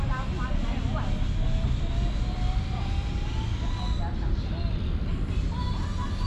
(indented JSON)
{
  "title": "赤土崎新村, Hsinchu City - Morning in the park",
  "date": "2017-09-21 06:34:00",
  "description": "Used to be a military residential area, It is now green park, Birds call, Healthy gymnastics, Binaural recordings, Sony PCM D100+ Soundman OKM II",
  "latitude": "24.80",
  "longitude": "120.99",
  "altitude": "41",
  "timezone": "Asia/Taipei"
}